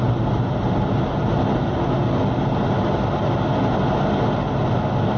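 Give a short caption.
Steady engine and tyre noise of a car driving at moderate speed, heard from inside its cabin.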